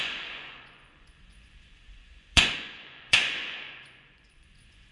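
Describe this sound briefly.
Pistol shots in an indoor range.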